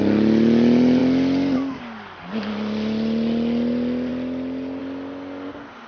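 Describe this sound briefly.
Porsche 911 Turbo's twin-turbocharged flat-six driven hard past the roadside several times over. Its revs climb and drop through gear changes, and the pitch falls as the car goes by.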